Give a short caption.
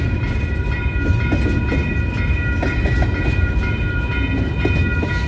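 Canadian Pacific freight cars rolling past a level crossing: a steady rumble and clatter of steel wheels on the rails.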